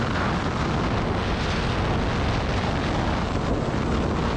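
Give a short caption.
Steady wind rush on the microphone of a sport motorcycle riding at road speed, with the bike's running engine and tyre noise mixed in beneath it.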